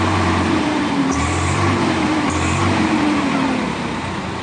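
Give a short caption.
Swaraj 855 FE tractor's three-cylinder diesel engine being revved.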